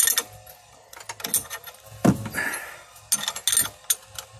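Metal clicks and clinks of a wrench turning the forcing screw of a brake-line double-flaring tool, driving the die in to form the rounded first stage of a double flare. Scattered single clicks, with a duller knock about halfway through.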